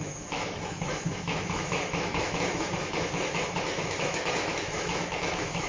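Two steel spatulas rapidly chopping on a frozen stainless-steel cold plate, a fast, continuous run of metal-on-metal clacks that starts about half a second in and stops near the end. This is the chopping stage of making rolled ice cream, working chocolate pieces into the cream base.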